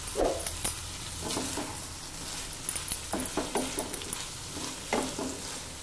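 Wooden spatula stirring and scraping chunks of potato, brinjal and whole moong beans around a nonstick kadai, over a low sizzle of frying. A sharp knock against the pan comes about half a second in, and a run of quicker scrapes and taps follows in the second half.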